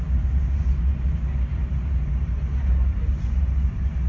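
Steady low rumble of a passenger train running at speed, heard from inside the carriage: wheels and running gear on the track.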